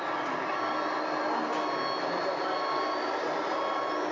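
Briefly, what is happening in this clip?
Radio-controlled model trucks running.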